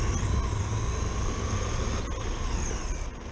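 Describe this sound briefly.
Traxxas Slash RC truck driven hard on a 4S LiPo battery, heard from its onboard camera: the electric motor whines up and down in pitch with the throttle over tyre and road noise and wind rumble on the microphone.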